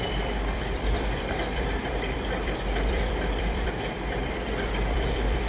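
Steady low background hum and hiss, room noise with no distinct event.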